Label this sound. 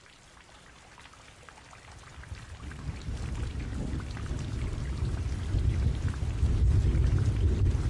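thunderstorm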